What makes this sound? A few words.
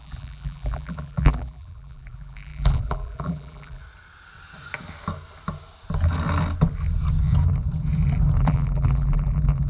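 wind noise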